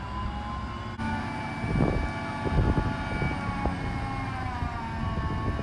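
XCMG QY70K-I truck crane running, its diesel engine giving a low rumble under a steady whine from the crane's drive and hydraulics. About one and a half seconds in, the sound jumps louder and a few low knocks come through, and the whine slides slightly lower near the end.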